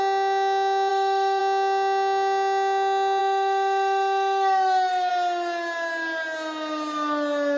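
DS 977 electromechanical civil-defence siren sounding its steady test tone, then, a bit over halfway through, beginning to wind down, its pitch falling slowly as the rotor coasts to a stop.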